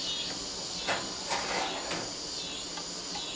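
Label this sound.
metal parts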